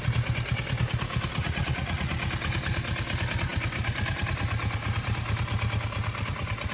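Motorcycle engine idling steadily close by, a low rumble pulsing quickly and evenly.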